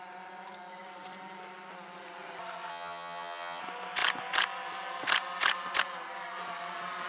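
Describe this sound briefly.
Camera shutters clicking in quick runs of three to five shots, over a steady hum.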